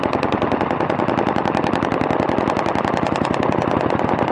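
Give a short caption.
Rapid automatic cannon fire from an AH-1Z Viper's 20 mm three-barrel rotary cannon.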